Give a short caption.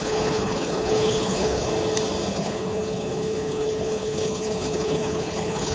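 Airbus A320neo's CFM LEAP-1A turbofan engines running at low thrust as the jet taxis along the runway: a steady rushing noise with a constant whine.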